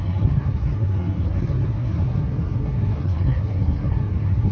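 Steady low rumble of an NJ Transit Comet passenger coach rolling at speed, heard from inside the passenger cabin.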